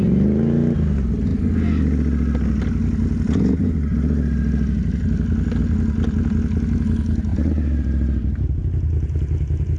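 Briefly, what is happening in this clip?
Can-Am Renegade XMR 1000R's V-twin engine through its newly fitted dual exhaust, under way on a gravel trail.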